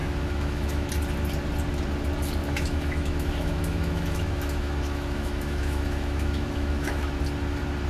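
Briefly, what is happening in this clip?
Water running and dripping at a sink as hands are washed.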